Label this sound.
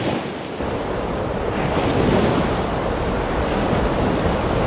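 ocean waves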